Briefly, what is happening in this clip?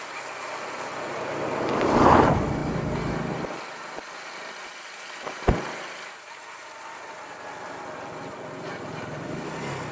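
Motorcycle running on the move, a steady engine and road sound.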